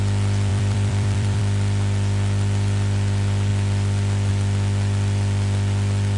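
Steady low electrical hum with a stack of higher overtones and an even background hiss, unchanging throughout.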